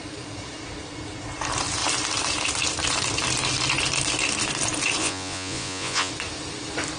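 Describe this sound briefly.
Sesame-coated dough balls deep-frying in a pot of oil.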